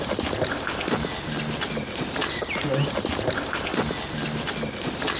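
Footsteps on a woodland path, a run of small crunches and clicks, with faint high chirps among them.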